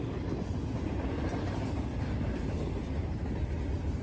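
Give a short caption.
BNSF double-stack intermodal freight train rolling past close by: the steady rumble and wheel-on-rail noise of its loaded well cars.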